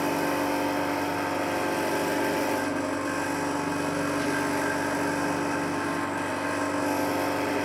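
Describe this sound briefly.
Wei Jie WJ-30P thread winding machine running steadily on its timer, its electric motor driving the winding spindles with an even whir of many steady tones.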